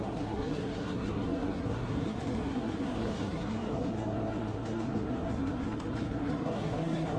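Allis-Chalmers 7095 tractor's diesel engine pulling a forage harvester under load, with the harvester's cutterhead and blower chopping hay picked up from the windrow. A steady heavy drone with several steady tones held through it.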